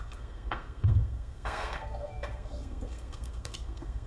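Handling noise from a Cricut EasyPress 2 heat press and its plastic safety base: a thump about a second in, then a short rustle and a few light clicks and knocks.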